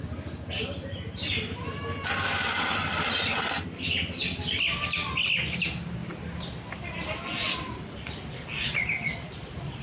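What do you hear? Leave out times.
Small birds chirping and calling again and again, short arching notes and quick chirps.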